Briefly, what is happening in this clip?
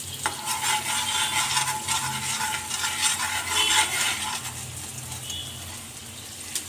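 Sauce sizzling in oil in a frying pan while a metal slotted spoon stirs and scrapes it around the pan.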